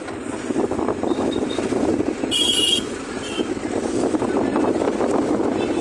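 Running engine and road noise of a moving vehicle, heard from inside it, with a rattling texture throughout. A brief high-pitched sound cuts in about two and a half seconds in.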